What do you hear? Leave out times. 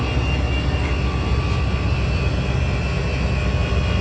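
A steady low rumble with faint high-pitched hum tones over it, unchanging throughout.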